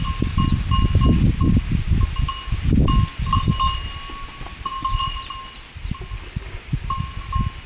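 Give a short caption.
Cattle bells clinking irregularly, short ringing notes coming in clusters, over low, uneven rumbles and thumps close to the microphone.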